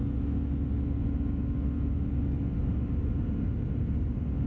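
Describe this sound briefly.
Airbus A319 jet engines at climb power, heard inside the cabin: a loud, steady drone with a deep rumble and a constant low hum.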